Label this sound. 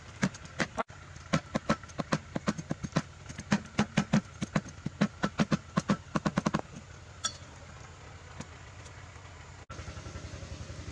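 cleaver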